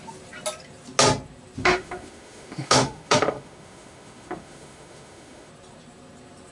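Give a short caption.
Toilet flushing.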